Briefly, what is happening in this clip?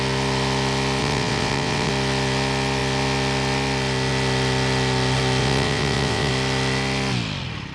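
Honda GX four-stroke string trimmer engine, freshly repaired.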